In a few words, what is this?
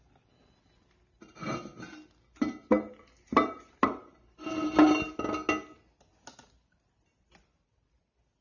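toilet tank lid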